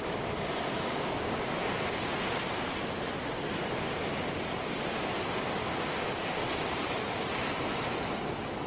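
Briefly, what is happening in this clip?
Sea surf breaking and washing up a sandy beach: a steady rush of waves that swells and eases with each wave.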